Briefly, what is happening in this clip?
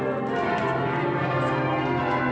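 A ring of twelve church bells rung full-circle in English change-ringing style, heard from the ringing chamber below. The bells strike one after another down the scale, row after row, in a dense, even rhythm.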